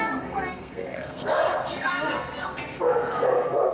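Several dogs barking and yipping in kennels, with a high bending call near the start and bursts of barking about one and a half seconds in and again near the end.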